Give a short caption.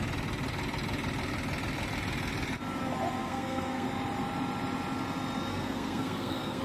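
Diesel engines of a JCB 3DX backhoe loader and a tractor running steadily, with a couple of sharp knocks.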